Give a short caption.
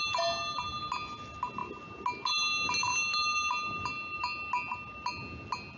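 Several cowbells of different pitches clanking irregularly and ringing on as cows move their heads.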